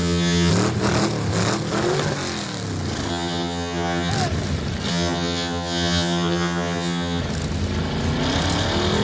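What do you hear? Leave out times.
Two vintage hot rods launching off a flag start and accelerating away down the drag strip, their engines revving up in pitch again and again through the gears, with crowd voices around. Later a hot rod engine runs loud and low close by.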